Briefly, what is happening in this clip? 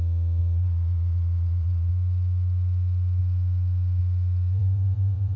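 Loudspeaker playing a loud, low steady hum.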